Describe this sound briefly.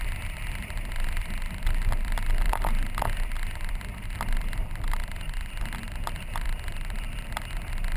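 Car driving along a dirt road: a steady low rumble of tyres and running gear on the loose surface.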